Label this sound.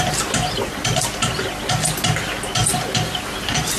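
knife sharpener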